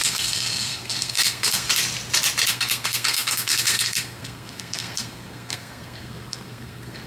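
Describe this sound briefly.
A small plastic bag of resin diamond-painting drills crinkling as it is handled.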